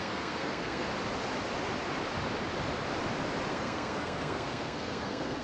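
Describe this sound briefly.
River rapids rushing steadily around a solo canoe running whitewater.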